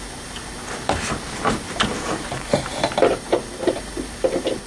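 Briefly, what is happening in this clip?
Irregular small clicks and taps from the wiring being handled.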